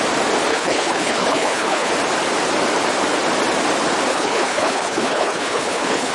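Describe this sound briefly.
A river rushing over rapids: a steady, even rush of water with no breaks or changes.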